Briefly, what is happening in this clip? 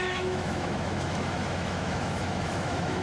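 Diesel-hauled passenger train rolling slowly past: a steady low engine hum from the EMD F7A locomotive under the rumble and clatter of bi-level coaches' wheels on the rails.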